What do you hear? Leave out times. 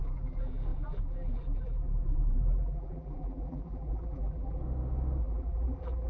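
Car interior engine and road noise picked up by a dashcam while driving.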